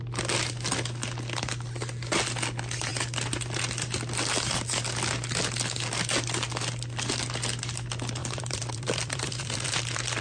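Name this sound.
candy wrapper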